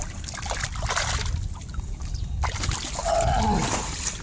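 Irregular splashing and sloshing of shallow water as crowded marble goby thrash in a tarp-lined tank while someone wades among them. A short high-pitched cry stands out about three seconds in.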